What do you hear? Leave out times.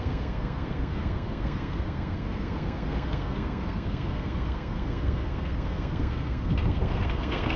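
Outdoor city street ambience: a steady noise of traffic with wind rumbling on the microphone.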